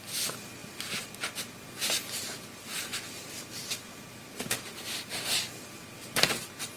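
A cat's paw patting and scratching at a sheet of paper: faint, irregular rustles and scrapes, about a dozen short strokes, with a few sharper ones near the end.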